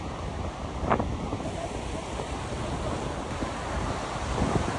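Ocean surf breaking and washing ashore, with wind buffeting the phone microphone into a steady roar. A brief high-pitched cry rises above it about a second in.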